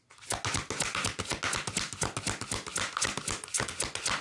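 A deck of cards being shuffled by hand, with a quick run of dry card-on-card clicks that starts about half a second in.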